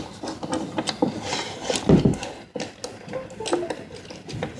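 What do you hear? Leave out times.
Scattered, irregular light clicks, taps and rustling of hands handling a laptop, its keyboard and cables at close range.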